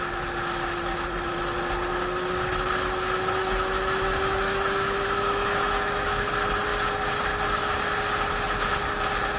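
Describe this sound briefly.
Kawasaki Z800 motorcycle's inline-four engine running steadily at cruising speed, under a constant rush of wind noise. The engine note drifts slowly in pitch and breaks off briefly.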